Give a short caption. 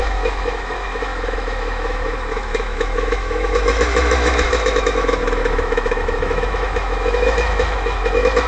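Dirt bike engine running under way, heard from a helmet-mounted camera, its rapid firing pulse steady throughout.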